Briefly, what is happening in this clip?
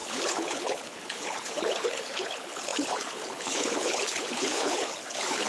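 Small lake waves lapping and splashing irregularly against the rocky shore, in a constant uneven patter of little splashes.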